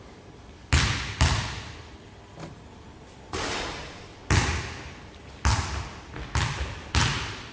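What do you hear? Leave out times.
Basketball dribbled on a hardwood gym floor.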